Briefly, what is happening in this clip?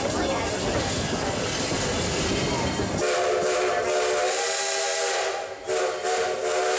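Steam train's passenger cars rolling along the track with a steady rumble and clickety-clack of wheels on rail joints.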